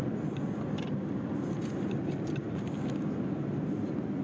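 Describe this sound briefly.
Steady cabin noise of a Boeing 787-9 airliner in cruise: an even, low rush of airflow and engines.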